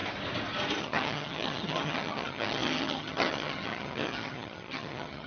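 Passenger train coaches rolling past while being backed into the platform: a steady rumble of wheels on rail, with irregular clicks and knocks as the wheels cross rail joints.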